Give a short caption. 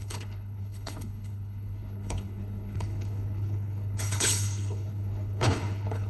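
Metal tongs clinking against an air fryer oven's wire rack and a ceramic plate as baked sweet potatoes are lifted out and laid down: a string of light clicks.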